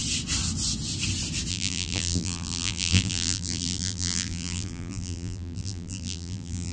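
Gloved hands rubbing boiled linseed oil into a solid mulberry wood mallet: an irregular scratchy rubbing of glove on wood, busier for about five seconds then lighter, with one light knock about three seconds in.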